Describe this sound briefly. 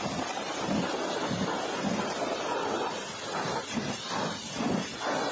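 Pressure washer's high-pressure water jet spraying steadily against a car's bodywork and wheels.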